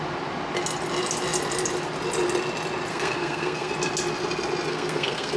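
Melted candle wax pouring from a wax melter's spigot into a pouring pitcher below: a splashing, trickling stream that starts about half a second in and keeps running.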